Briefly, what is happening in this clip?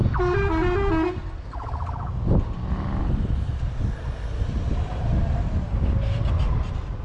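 4x4 pickup truck engine running under load through deep snow, with a steady low rumble.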